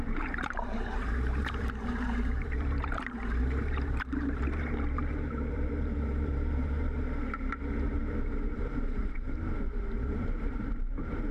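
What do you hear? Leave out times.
Jeep Wrangler engine running at low revs while crawling off-road, picked up close by a bumper-mounted camera, with a deep rumble.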